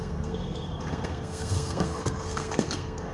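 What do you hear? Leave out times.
Handling of a cardboard TV carton.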